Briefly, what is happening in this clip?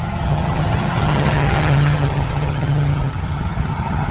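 A bus driving past on the road.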